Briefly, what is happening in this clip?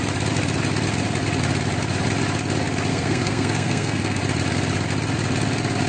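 Large carriage band sawmill running with a steady mechanical drone, the band saw blade cutting lengthwise through a pine log fed on the carriage.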